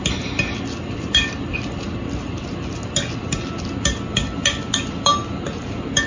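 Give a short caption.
Metal fork mashing canned sardines on a glass plate: the tines clink and scrape against the glass in irregular sharp taps, a few of them ringing briefly.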